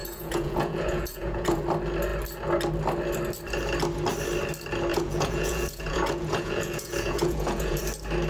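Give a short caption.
Metalworking machinery running, with irregular clattering and clicking of metal parts over a steady low hum.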